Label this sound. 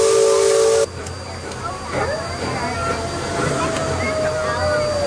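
steam whistle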